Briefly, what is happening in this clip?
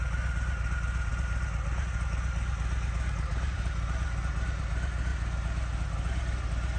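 A 2023 Harley-Davidson Fat Boy's Milwaukee-Eight 114 V-twin, on its stock exhaust, idling steadily.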